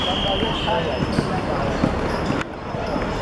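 Referee's whistle blown in one long steady blast that ends about half a second in, with players' voices calling on the pitch around it. The sound drops abruptly about two seconds in.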